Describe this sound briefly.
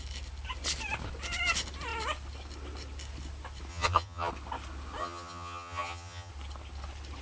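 A litter of young puppies scrambling about on bedding in a wooden whelping box: steady scratching and pattering of small paws.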